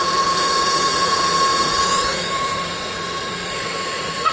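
Small electric bubble machine running, its fan motor giving a steady whir with a high whine. About two and a half seconds in, the whine drops in pitch and the sound gets quieter as the motor slows. A few light clicks come near the end.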